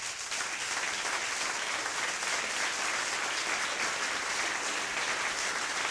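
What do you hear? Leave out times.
Concert audience applauding after a trombone ensemble piece.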